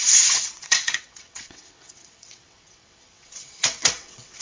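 Cardstock handled on a sliding paper trimmer: a short rustle of the sheet sliding at the start, then sharp plastic clicks from the trimmer, a pair about a second in and another pair near the end.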